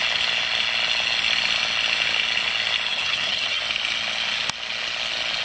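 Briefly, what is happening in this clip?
A string trimmer running steadily as it cuts tall grass.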